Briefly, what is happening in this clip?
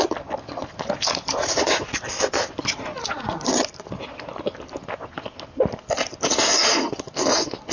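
Close-miked mouth sounds of eating spicy fire-chicken instant noodles and grilled eel: wet slurps of noodles and chewing, coming in irregular bursts.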